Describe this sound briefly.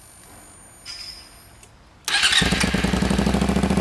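Honda Varadero 125's V-twin four-stroke engine running through its standard exhaust, idling and revved in about five quick blips that rise and fall in pitch.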